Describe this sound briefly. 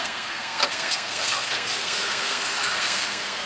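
Steady outdoor street ambience of distant traffic.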